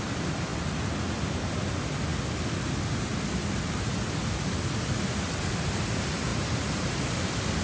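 Small mountain waterfall cascading over rocks: a steady rush of falling water that grows slightly louder near the end.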